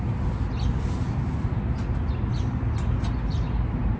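Small birds chirping in short, repeated calls over a steady low outdoor rumble, with a couple of sharp clicks near the end.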